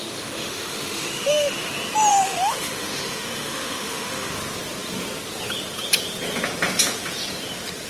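Steady outdoor hiss with two or three short, squeaky animal calls about one to two seconds in, one sliding sharply upward, and a couple of sharp clicks later on.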